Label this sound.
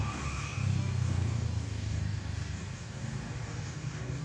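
vehicle engine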